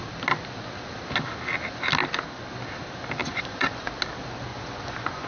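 Handling noise: several scattered sharp clicks and knocks as a power cord's plastic plug and a multimeter's test probes are handled, the loudest a little after one and a half seconds in.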